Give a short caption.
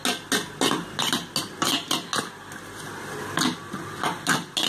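A spoon beating raw egg and chopped vegetables in a stainless steel bowl.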